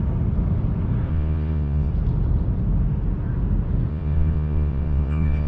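Steady low rumble of outdoor background noise, with a brief high chirp about five and a half seconds in.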